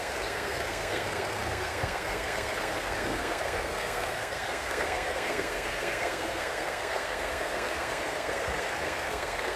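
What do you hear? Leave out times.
Small river flowing, a steady rushing of water over the riffles.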